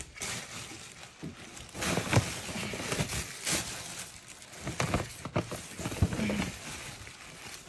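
Tissue paper and a paper gift bag rustling and crinkling as hands dig through the bag, with irregular louder crackles.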